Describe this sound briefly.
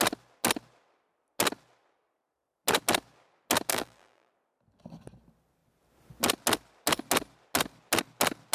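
AR-15 rifle with a 16-inch, midlength gas-piston upper firing semi-automatic. It fires a few single shots and quick pairs.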